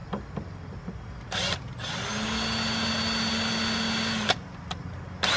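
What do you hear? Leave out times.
Electric drill pre-drilling screw holes to mount a car side skirt. A few short trigger blips come first.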